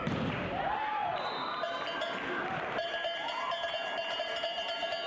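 Volleyball rally in a sports hall: shouting voices and thuds of the ball, then from about halfway a cowbell rung steadily over the voices as the point is won.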